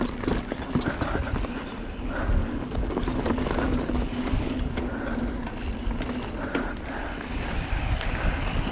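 Giant Trance 3 full-suspension mountain bike riding a dirt singletrack: tyres rolling over the trail with frequent clicks and rattles from the bike, over a steady rumble of wind on the GoPro microphone.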